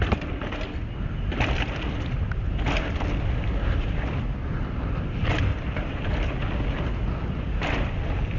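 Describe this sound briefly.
2021 Canyon Sender CFR downhill mountain bike descending a dirt trail: steady wind rumble on the microphone and tyre noise over dirt and rocks, with frequent sharp knocks and rattles from the bike hitting bumps.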